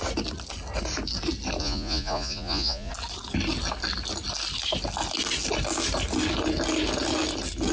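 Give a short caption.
Close-miked eating.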